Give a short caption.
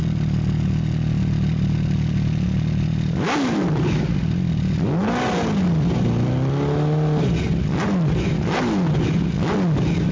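MV Agusta F4 1078's four-cylinder engine idling through an Arrow carbon slip-on exhaust.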